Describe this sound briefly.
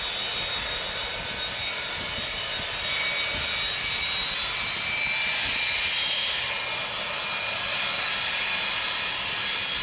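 Boeing 727-200 freighter's three Pratt & Whitney JT8D turbofan engines running at taxi power.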